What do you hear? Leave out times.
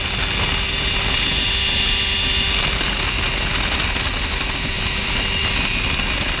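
Open-cockpit ultralight aircraft in cruise flight: the engine and propeller run steadily under heavy wind rush on the microphone.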